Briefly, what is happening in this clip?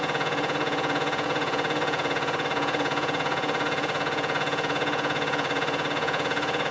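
8mm film projector running, a steady mechanical whir and hum with no change in level.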